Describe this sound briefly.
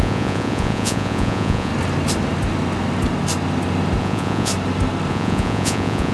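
Fiat Ducato-based motorhome driving, heard from inside the cab.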